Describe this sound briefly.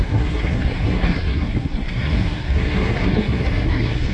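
Wind buffeting the microphone during a mountain bike ride, mixed with the tyres rolling over the dirt trail: a steady, loud, deep noise.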